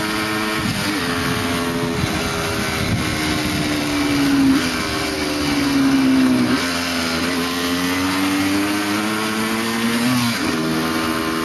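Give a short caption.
Motorcycle engine running on the move, its pitch repeatedly climbing and dropping as the rider accelerates and eases off through the gears.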